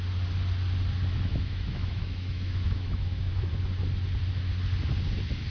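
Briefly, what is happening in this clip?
Boat under way: a steady low engine drone, with wind buffeting the microphone and water rushing and splashing along the hull.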